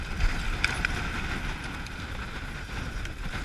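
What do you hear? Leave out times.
Mountain bike riding fast down a loose rocky trail: tyres rolling and crunching over stones, the bike rattling and knocking over the rocks, with wind buffeting the microphone.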